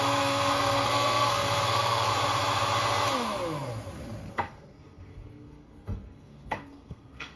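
Countertop blender running steadily as it purées cooked mushrooms in liquid, switched off about three seconds in, its motor winding down in pitch. A few light clicks and knocks of the plastic lid being handled follow.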